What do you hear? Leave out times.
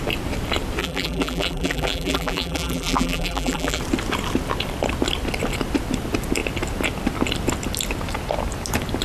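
Close-miked eating sounds: wet chewing and mouth clicks on a soft cream dessert, mugwort tiramisu, mixed with a spoon scraping and tapping inside a plastic cup. Many short sharp clicks come through the whole stretch.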